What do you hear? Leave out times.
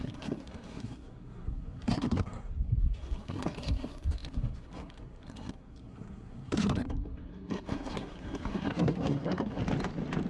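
Loose shotgun shells clattering and a plastic bag rustling in irregular bursts as the shells are handled and dropped into a plastic tote.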